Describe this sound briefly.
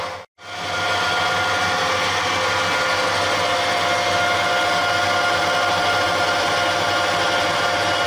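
Harrison 140 lathe running at steady speed, a constant machine hum with a steady whine.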